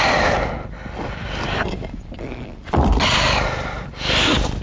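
A man's heavy, effortful breathing, as from exhausting strain: loud gasping breaths and exhalations, about four in five seconds, the first the loudest, with a little voice in the last one.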